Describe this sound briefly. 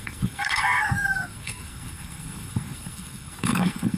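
Irregular clicks and knocks of plastic and metal parts as an electric planer is handled and taken apart: the housing, motor plate and loose screws knocking against each other and the table.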